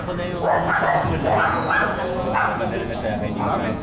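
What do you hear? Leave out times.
Several people talking at close range, in a lively back-and-forth conversation.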